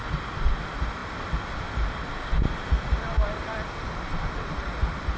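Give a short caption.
Footsteps through dry fallen leaves, heard as irregular low thuds, over the steady rush of a nearby creek.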